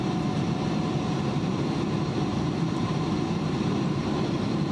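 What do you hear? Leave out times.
Steady jet engine drone inside the cabin of a Boeing 777-300ER climbing after takeoff, from its GE90-115B turbofans, with a faint steady whine on top.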